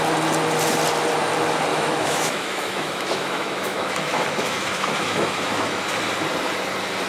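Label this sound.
crate handling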